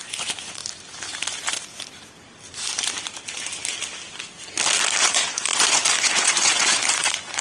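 Small plastic zip bags of diamond-painting drills crinkling as they are handled, faint at first and much louder and denser from about four and a half seconds in.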